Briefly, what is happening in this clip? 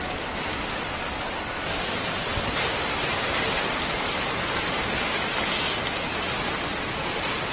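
Steady rushing of floodwater surging through a town and carrying debris.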